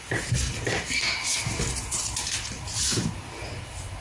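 Sheets of cardstock and paper panels being handled and set down on a tabletop: a few soft taps and light paper rustling.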